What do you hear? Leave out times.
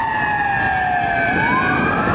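Rescue ambulance siren on wail.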